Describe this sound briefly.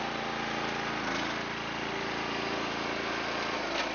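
Small engine running steadily to drive a hydraulic log splitter. Its pitch shifts a few times as the splitter works through a large log.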